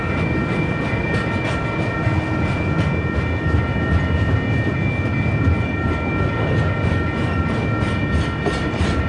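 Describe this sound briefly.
Double-stack intermodal freight cars rolling past, with steel wheels rumbling and clacking over the rail joints. A steady, high ringing tone of several pitches sounds over it.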